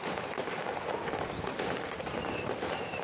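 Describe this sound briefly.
Aerial fireworks going off: a continuous run of pops and bangs.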